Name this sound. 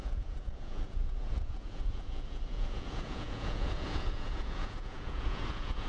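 jet engine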